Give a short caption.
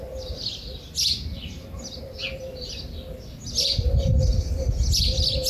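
Small birds chirping continuously in quick, overlapping short chirps, over a steady low hum. Dull low thumps break in a few times.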